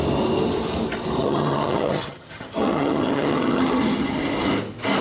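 Small finger plane shaving the edge of a cedar canoe strip, cutting a light bevel. Two strokes of about two seconds each, with a short break between them.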